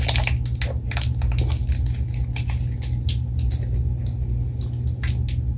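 Wet mouth sounds of a hard-candy lollipop being sucked and licked, with scattered short clicks and smacks throughout.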